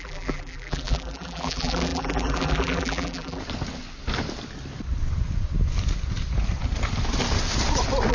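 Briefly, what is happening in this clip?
Riding noise of a downhill mountain bike heard from a helmet camera as it descends a dirt trail: tyres on dirt, rattling and knocking from the bike, and a low rumble of wind on the microphone.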